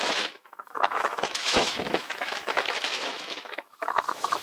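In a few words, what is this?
snowboard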